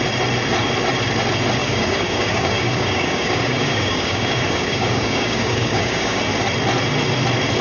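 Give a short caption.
Metal lathe cutting a mild steel bush.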